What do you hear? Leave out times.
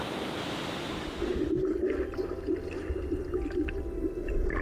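Running stream water, a steady rush.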